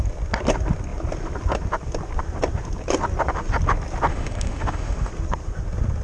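Mountain bike riding down a dirt forest singletrack: irregular clicks, knocks and rattles, several a second, as the tyres hit roots and bumps and the bike's chain and parts clatter, over a steady low rumble.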